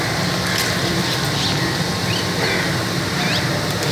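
Steady outdoor city background hum, with a few short, high bird chirps scattered through.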